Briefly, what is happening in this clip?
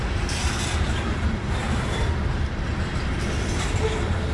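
Covered hopper cars of a grain train rolling slowly past on the rails, a steady low rumble of wheels with scattered short clicks.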